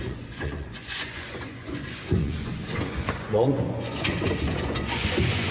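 Clicks, knocks and rattles of hard plastic fittings as a bicycle rear wheel is secured into the wheel mount of a hard-shell bike box. A steady hiss comes in suddenly about five seconds in.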